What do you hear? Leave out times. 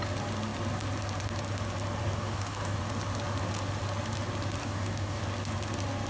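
Kimchi fried rice sizzling in a hot wok, a steady hiss with scattered crackles and pops, over a steady low hum.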